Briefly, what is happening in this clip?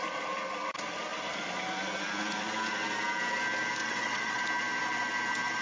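Electric stand mixer running with a wire whisk, beating margarine, butter, egg yolks and sugar together in a stainless-steel bowl.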